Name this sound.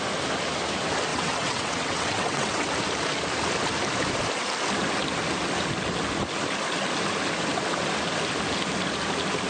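stream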